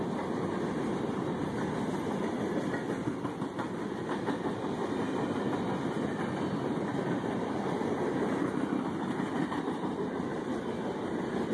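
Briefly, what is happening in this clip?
Freight train cars rolling past at close range: a steady rumble of steel wheels on rail, with scattered sharp clicks.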